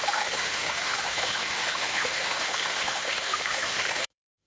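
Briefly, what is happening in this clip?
Shallow spring water trickling steadily over mossy rock into a clear plastic water bag being filled.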